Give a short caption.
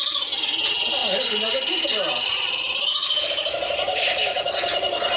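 A parrot calling.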